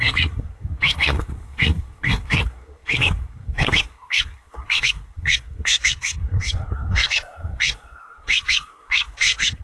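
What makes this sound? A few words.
bulbul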